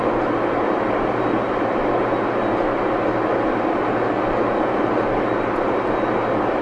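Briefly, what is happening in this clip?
Steady drone of a machine shop lathe running unloaded, with a constant low motor hum: a Baby Axelson engine lathe left running in reverse to warm up to operating temperature.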